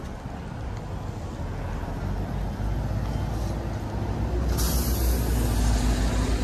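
A bus approaching, its low rumble growing steadily louder, with a sudden hiss of released air brakes about five seconds in.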